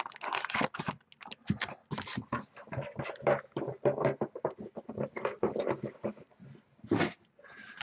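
Shrink-wrapped trading-card boxes and packs being handled: a run of irregular scratching, rustling and light taps of cardboard and plastic wrap, dying down near the end with a single click.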